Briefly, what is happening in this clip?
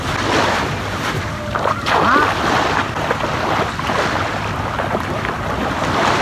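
Seaside ambience: surf washing in steadily, with wind buffeting the microphone.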